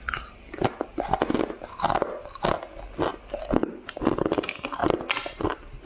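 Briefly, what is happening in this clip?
A person biting and chewing hard pieces of ice close to a lapel microphone.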